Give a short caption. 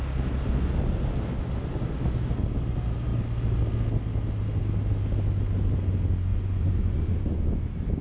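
BMW touring motorcycle's engine running at road speed, with heavy wind noise buffeting the onboard microphone.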